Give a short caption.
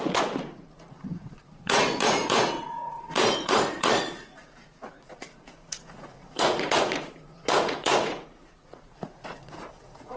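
Glock 17 9mm pistol fired in quick pairs and rapid strings.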